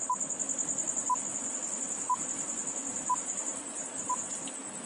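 Countdown timer beeping five times, one short tone each second, over a steady high chirring of crickets.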